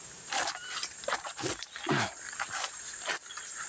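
Footsteps and the rustle and crackle of leaves and twigs as someone pushes through forest undergrowth, in irregular strokes.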